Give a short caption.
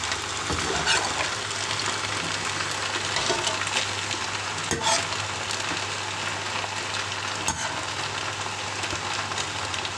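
Steady sizzling from the biryani pot.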